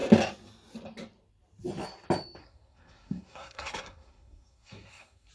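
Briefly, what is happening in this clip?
A wire whisk and a plastic mixing bowl being handled, giving a series of irregular knocks and clinks with short ringing.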